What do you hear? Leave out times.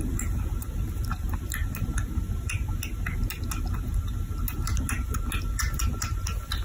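Tabby kitten suckling milk from a nursing bottle's teat.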